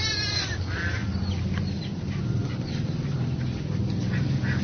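Ducks quacking among farmyard fowl, starting with a wavering call in the first half second and followed by scattered short calls, over a steady low rumble.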